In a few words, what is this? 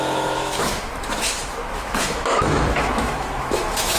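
car door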